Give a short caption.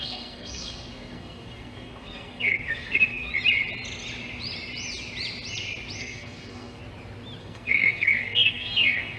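A songbird singing.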